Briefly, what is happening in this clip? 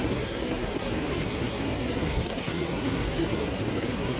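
Steady rush of a low river waterfall, whitewater pouring over a wide rock ledge close by.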